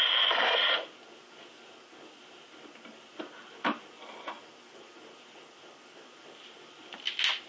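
An acoustic 78 rpm record of tenor voice and orchestra playing through a Sonora Trovatore phonograph, with a held final chord and the thin, treble-less sound of an old disc. It stops abruptly about half a second in, leaving faint hiss broken by a few scattered clicks and knocks.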